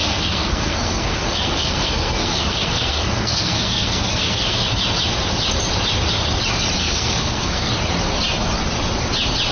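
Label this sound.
birds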